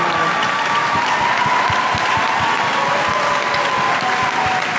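Large audience applauding steadily, with the clapping easing slightly near the end.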